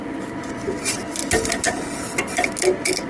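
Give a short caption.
Scattered light clicks and taps from hands handling a small 3D printer and its parts.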